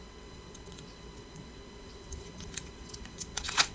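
Small clear plastic resealable parts bag being handled between the fingers. It is quiet at first, with a few short crinkles and clicks of the plastic near the end.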